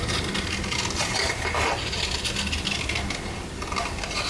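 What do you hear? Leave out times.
Small craft scissors snipping through cardstock in short, irregular cuts.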